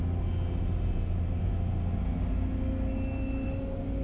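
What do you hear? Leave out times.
Volvo excavator's diesel engine and hydraulics running under load, heard from inside the cab as a steady low rumble with a hum that swells and eases as the boom and bucket are worked.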